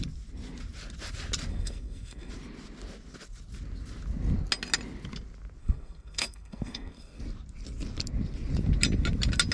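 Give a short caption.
Metal clinks and scrapes of a hand flaring tool as its yoke and cone are fitted onto the clamping bar and screwed down to flare copper tubing.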